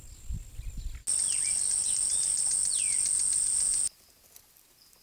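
Outdoor trail-camera sound in three cuts: first a low rumble with a few thumps, then a steady high-pitched insect buzz with several short bird chirps, then faint background sound.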